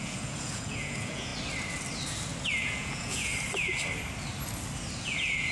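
An animal's short calls, each sweeping down in pitch and levelling off, repeated about eight times at uneven intervals over a steady low outdoor rumble, with one sharp click about three and a half seconds in.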